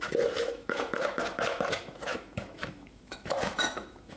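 A spoon knocking and scraping against a mixing bowl while thick peanut butter ball dough is pressed together: an irregular run of clinks and knocks, busiest in the first two seconds, with one louder knock past the middle.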